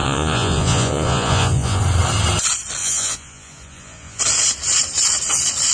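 Gas welding torch flame hissing steadily as it welds a steel plate onto a motorcycle frame. It drops away about two and a half seconds in, then comes back in several short rough surges near the end.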